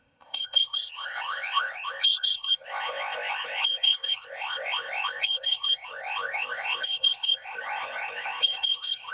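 X-Sense water leak detection system's alarm siren going off because a sensor has detected water: fast repeated rising whoops, about five a second, alternating with short runs of high beeps, stopping abruptly near the end.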